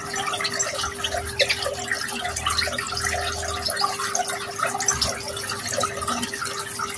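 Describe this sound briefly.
Water trickling and dripping in a small decorative rock fountain.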